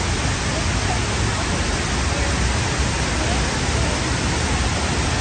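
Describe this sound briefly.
Steady rush of falling water from the 9/11 Memorial's South Pool waterfall, one of the largest man-made waterfalls in North America, dropping about 30 feet into the pool.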